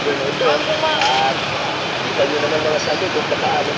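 Busy city street sound: steady traffic noise with people talking in the background.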